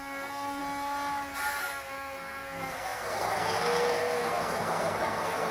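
Electric hand blender motor running in a pot of chopped tomatoes, a steady whine at first. About three seconds in, the pitch dips slightly and it grows louder and rougher as the blade purées the tomatoes.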